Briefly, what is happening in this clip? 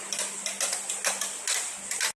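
Steady outdoor hiss with faint distant voices.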